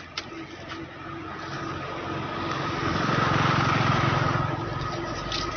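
A motor vehicle passing by: its engine and road noise swell up over a couple of seconds, are loudest a little past the middle, then fade away.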